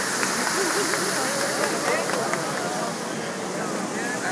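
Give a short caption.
Steady rush of the Bellagio fountain's water falling as spray, under crowd voices chattering.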